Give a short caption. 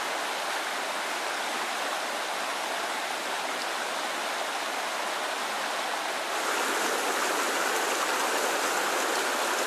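Small rocky mountain creek rushing over boulders and riffles, a steady even rush of water.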